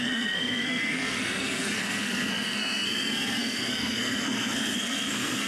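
PZL-Świdnik Mi-2 helicopter's twin turboshaft engines spooling up during start, a loud turbine whine rising slowly in pitch as the main rotor begins to turn.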